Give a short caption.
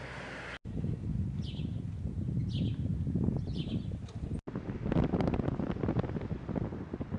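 Outdoor field sound cut between several shots: wind rushing on the microphone and vehicle noise.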